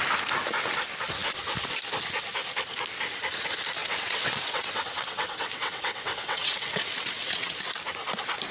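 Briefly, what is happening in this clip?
Hunting pointer dog panting rapidly close to the microphone, with scattered rustling and scratching clicks in the dirt.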